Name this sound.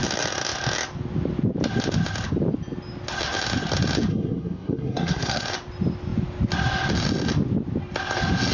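welder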